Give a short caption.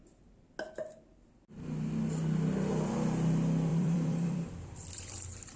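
Liquid ingredients poured into a plastic blender jar over sugar, pouring and splashing in stretches, with a few short knocks in between.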